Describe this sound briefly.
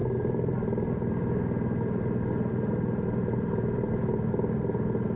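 Motorcycle engine running steadily while riding at a cruising pace.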